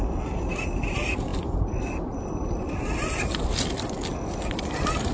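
RC4WD Trailfinder 2 scale crawler truck creeping over loose rocks in low gear: its tyres crunch and scrape on the stones with scattered clicks, a thin motor and gear whine rising in short spells, over a steady low rumble.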